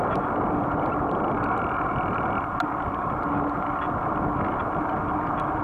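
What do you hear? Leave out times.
Steady rushing wind and tyre noise picked up by a camera mounted on a moving bicycle on a wet road.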